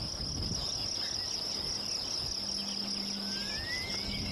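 Crickets chirping at night in a steady, pulsing trill.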